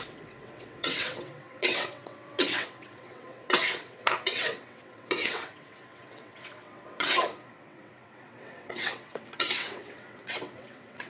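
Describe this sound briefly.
Metal spatula scraping and tossing squid in chilli paste around a metal wok.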